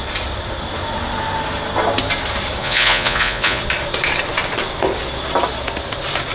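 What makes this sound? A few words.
dough handling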